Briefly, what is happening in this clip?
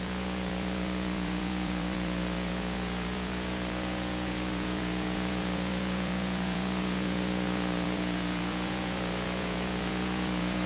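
Steady electrical hum with a stack of buzzing overtones under a constant hiss, unchanging throughout.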